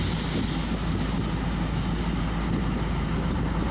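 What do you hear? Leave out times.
Chinese CKD diesel-electric locomotive engine running under load as it pulls a passenger train away.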